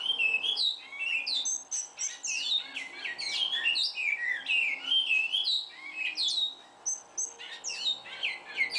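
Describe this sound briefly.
Great-billed seed finch (bicudo) singing: a long run of rapid, varied whistled notes with a few brief pauses, over a faint steady hum.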